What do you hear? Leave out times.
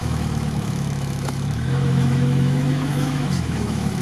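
Off-road 4x4's engine heard from inside the cab, running with the revs rising and falling several times while the vehicle sits stuck in the bog with its front hubs not yet engaged.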